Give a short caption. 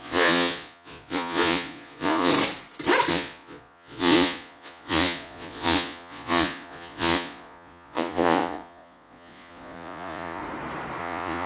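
Pneumatic impact wrench run in about a dozen short bursts, typical of running down and tightening a wheel's lug nuts after a tyre change.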